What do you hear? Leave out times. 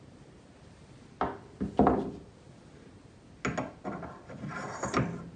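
Metal parts of a cast-iron watchmaker's spindle fixture being handled on a wooden bench: knocks and scrapes.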